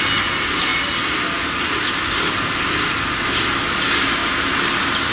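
Vertical glass washing machine running: a steady mechanical noise of its washing and drying section, with a few faint short high squeaks.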